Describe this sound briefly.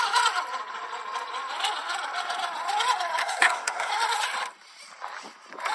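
Electric drive motor and gears of a 1/10-scale RC rock crawler whining, the pitch rising and falling with the throttle, with small clicks and scrapes.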